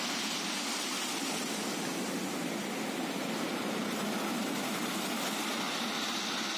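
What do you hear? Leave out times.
Sea waves surging and breaking into a narrow rocky inlet: a continuous rush of surf and foam that swells and ebbs in slow washes.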